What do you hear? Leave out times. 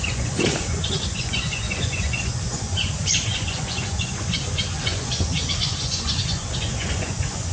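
Small birds chirping on and off over a low steady hum.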